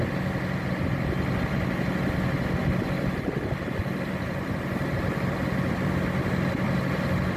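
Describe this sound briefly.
Diesel engine of a Mercedes-Benz truck-mounted concrete pump running steadily.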